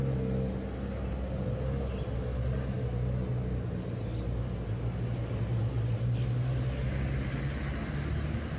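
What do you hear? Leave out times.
Street traffic: motor vehicle engines running on the road beside the path, a low hum that shifts in pitch as the vehicles move.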